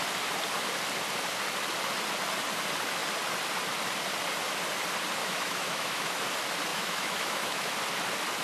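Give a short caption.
Water cascading down a waterfall's rock steps: a steady, even rush of falling water.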